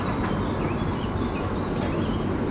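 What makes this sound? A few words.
bird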